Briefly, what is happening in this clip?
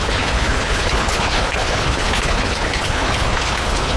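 Light rain falling steadily in woodland, with scattered single drops ticking close by over an even hiss, and a steady low rumble underneath.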